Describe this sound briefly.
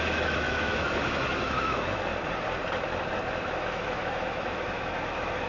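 Kawasaki Ninja ZX-6R 636 inline-four engine running at low speed.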